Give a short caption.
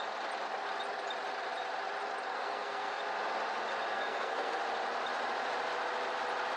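Case 1030 tractor's six-cylinder diesel engine running steadily while driving, heard from inside the cab as a loud, even drone with a steady whine over it.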